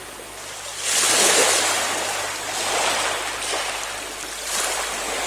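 Sea waves washing onto the shore, a hiss that swells and fades about every two seconds.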